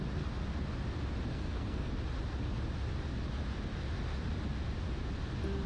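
Steady road and wind noise from a moving car: a constant rush of tyres on asphalt and air, with a heavy low rumble.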